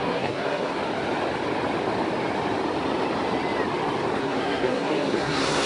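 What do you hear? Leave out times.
Small forest waterfall: white water rushing and splashing steadily over rocks.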